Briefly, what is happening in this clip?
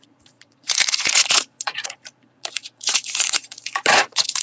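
Foil wrapper of a 2013-14 Panini Select hockey card pack being torn open and crinkled by hand.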